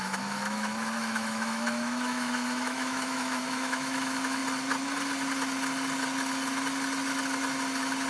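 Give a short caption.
Pampered Chef Deluxe blender's motor running on speed 7, churning a thick hazelnut-and-cocoa butter.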